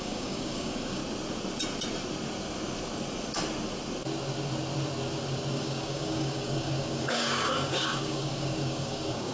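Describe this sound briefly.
Kitchen utensils clinking at a pizza prep counter: a spoon and glass sauce jar tapping against perforated metal pizza pans in scattered sharp clicks.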